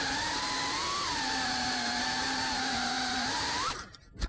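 FPV racing drone's electric motors and propellers buzzing at a steady throttle, the pitch wandering and rising briefly just before three and a half seconds in. The buzz cuts off abruptly and a single sharp knock follows: the drone crashing, its motors stopping.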